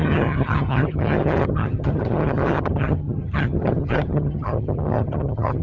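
A young black shepherd dog, five and a half months old, barking rapidly and repeatedly at a helper during protection training, about three barks a second.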